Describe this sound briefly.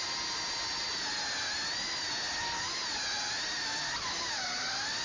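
FPV quadcopter's electric motors and propellers whining loudly, the pitch wavering up and down as the throttle is worked.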